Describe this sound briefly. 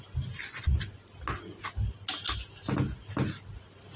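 Hands dredging raw chicken pieces in seeded flour in a metal bowl.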